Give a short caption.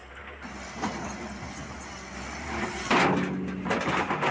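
Heavy machinery at work: truck and excavator engines running over a steady low hum.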